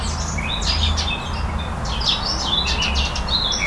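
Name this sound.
songbird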